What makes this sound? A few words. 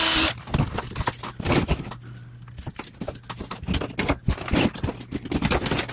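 drill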